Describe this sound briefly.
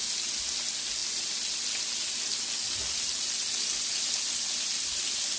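Flour-dredged whole sardines deep-frying in hot oil in a wide metal pan: a steady high sizzle with a few faint pops scattered through it.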